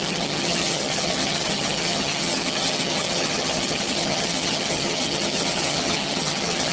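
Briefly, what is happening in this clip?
Turbulent river water rushing through the open sluice gates of a movable weir, a steady, even rush of churning water.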